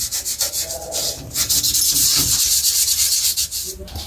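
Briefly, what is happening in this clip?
A scratchy, rapidly pulsing rubbing noise in two long stretches.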